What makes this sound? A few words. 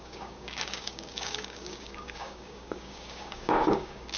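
parchment paper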